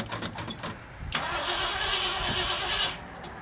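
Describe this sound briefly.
Old Ford Bronco engine cranking on the starter in long stretches, hard starting from cold. The cranking breaks off and starts again several times.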